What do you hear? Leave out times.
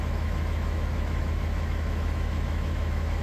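Steady low rumble of an idling semi-truck diesel engine while diesel is pumped through the nozzle into the tank.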